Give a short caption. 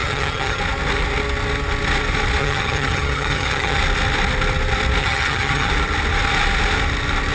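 Yamaha RX-1 snowmobile's four-stroke four-cylinder engine running at a steady trail pace, its pitch drifting gently up and down with the throttle, over a steady rushing noise.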